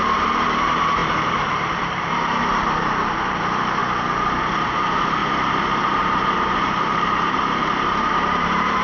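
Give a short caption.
Go-kart engine running continuously.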